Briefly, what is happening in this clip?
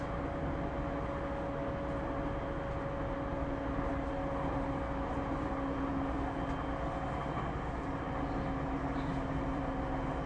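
E231-1000 series suburban electric train running at speed, heard from inside the car.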